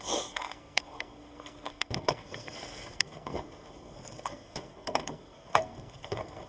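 A patio umbrella pole being handled and set into the centre hole of a glass-topped patio table: irregular knocks, clicks and short scrapes.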